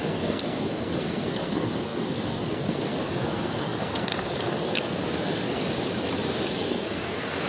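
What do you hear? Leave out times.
Rushing mountain river water, a steady loud rush throughout.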